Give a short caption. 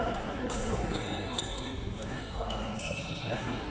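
Badminton play in a sports hall: irregular sharp pops of rackets striking the shuttlecock and many short, high squeaks of court shoes on the floor, with voices carrying in the reverberant hall.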